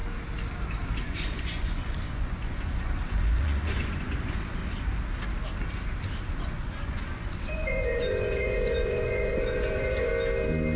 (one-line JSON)
{"title": "Chiang Kai-shek Memorial Hall, Taipei - High School Band", "date": "2013-05-25 10:01:00", "description": "High school marching band is practicing, Sony PCM D50 + Soundman OKM II", "latitude": "25.04", "longitude": "121.52", "altitude": "15", "timezone": "Asia/Taipei"}